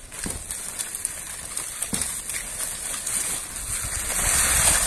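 Dry bean pods rustling and crackling as they are tipped out of a cloth apron into a sack, growing louder near the end.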